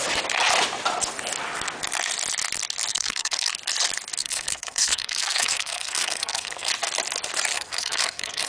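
Foil wrapper of a 2003-04 Upper Deck Finite basketball card pack being torn open and crinkled by hand, a dense run of crackles.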